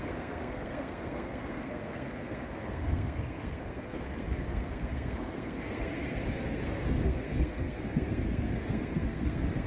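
Small waves breaking and washing on a sandy beach, with the indistinct chatter of a crowd of beachgoers. Wind buffets the microphone, more strongly in the second half.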